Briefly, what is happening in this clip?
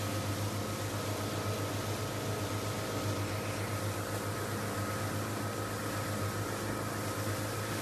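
Motorboat engine running steadily under way, a constant low drone over the rush of water.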